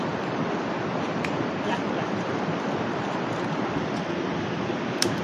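Steady rush of a river stream, with a few sharp clicks and one louder click about five seconds in.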